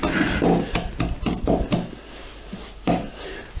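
Wooden spoon knocking and scraping against a glass mixing bowl, irregular strokes of creaming butter and sugar together by hand.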